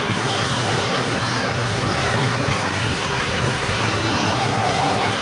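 Several basketballs dribbled at once on a wooden gym floor, the bounces blurring into a steady clatter in the echoing hall.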